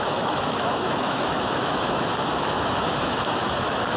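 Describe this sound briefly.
Rain falling on woodland foliage: a steady hiss with a few scattered light ticks.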